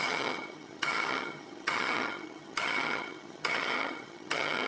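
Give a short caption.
Hand hammer beating forge-hot spring steel from a torsion bar on a makeshift anvil, a round iron plate.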